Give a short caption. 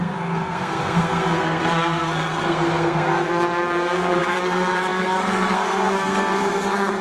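A pack of Honda four-cylinder Street ModZ import race cars running hard around a paved oval, several engines revving over one another.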